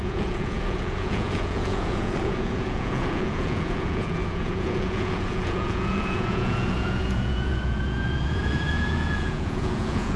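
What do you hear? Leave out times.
Steady rumble and wind noise of a bicycle riding along a paved bike lane, picked up by a camera mounted on the bike.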